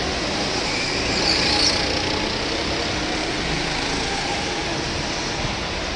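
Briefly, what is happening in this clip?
Go-kart engines running while lapping an indoor track, heard from a moving kart, their pitch drifting up and down with the throttle.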